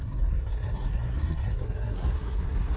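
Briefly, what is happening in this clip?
Steam-hauled train passing at speed behind a BR Standard Class 7 'Britannia' Pacific, with a Class 47 diesel on the rear.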